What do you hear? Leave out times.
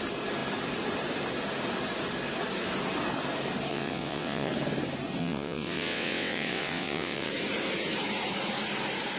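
Jet engines of a large military transport aircraft running at close range: a loud, steady rushing noise with wind buffeting the microphone.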